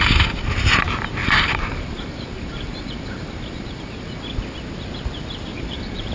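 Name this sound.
knocks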